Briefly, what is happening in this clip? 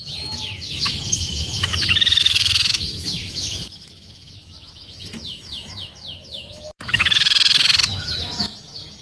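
Crescent-chested babbler (tepus pipi perak) calling.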